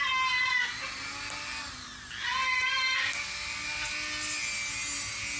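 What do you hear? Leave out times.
Small Dremel-type rotary tool running steadily as it files a cockatoo's nails, with four short, pitched cockatoo calls spread through.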